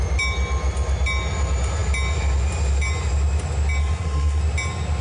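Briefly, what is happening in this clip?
Diesel-electric locomotives led by Southern SD40 3170 running with a steady low engine rumble.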